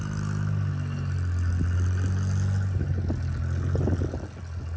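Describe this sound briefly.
Bernards W1050C compact wheel loader's engine running steadily, with a few knocks from the loader.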